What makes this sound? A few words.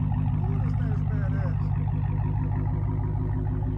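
car engine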